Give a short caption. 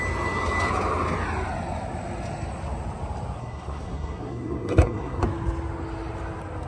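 Toyota RAV4 power liftgate running.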